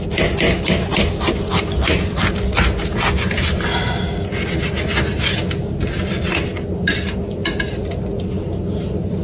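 A knife sawing through a toasted sandwich: a quick run of crisp crunches and taps against the board in the first few seconds, then a few scattered taps.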